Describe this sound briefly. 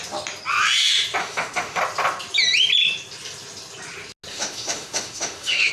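Javan myna (jalak kebo) singing nearly without pause.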